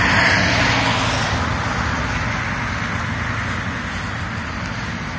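Road traffic: the noise of a passing car fades away gradually, leaving a low steady rumble of traffic.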